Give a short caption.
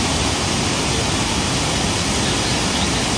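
Niagara Falls' steady, loud rush of falling water: a dense, even noise with no breaks.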